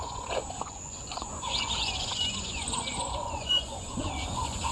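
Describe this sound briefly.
Outdoor bush ambience with several birds chirping and calling.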